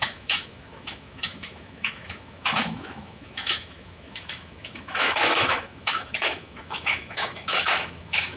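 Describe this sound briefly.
Metal garage door hardware being handled.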